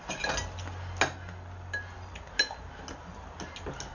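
A spoon clinking against ceramic plates and bowls: a string of sharp, ringing clinks at uneven intervals, about eight in all.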